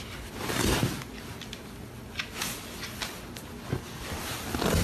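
Two soft thumps about four seconds apart, with faint rustling and small clicks in between, from handling around a fabric sofa.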